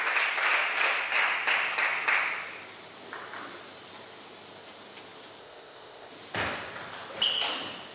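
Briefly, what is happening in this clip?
Table tennis rallies: the ball clicks sharply off bats and table in two short exchanges.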